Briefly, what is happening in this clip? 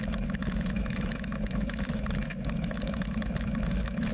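Wind buffeting a GoPro microphone and a mountain bike's tyres rumbling and rattling over a rough dirt trail on a fast downhill run: a steady, loud rush of noise.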